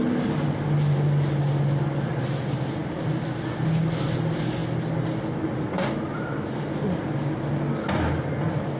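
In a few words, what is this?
aluminium foil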